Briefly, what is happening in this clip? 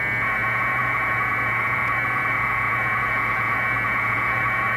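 Bell 202 AFSK modem tones from a Parallax Propeller P8X32A emulator.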